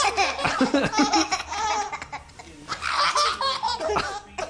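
A baby laughing in short, choppy bursts, in two bouts with a brief lull between them.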